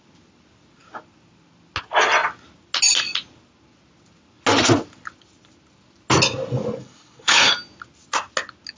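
Hands striking and brushing against each other and against clothing during sign language: a run of short slaps and rustles, about six of them, with a few sharp clicks in between.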